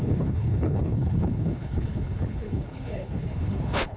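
Wind buffeting the microphone: a loud, unsteady low rumble, with faint snatches of a woman's speech under it. A sharp click near the end.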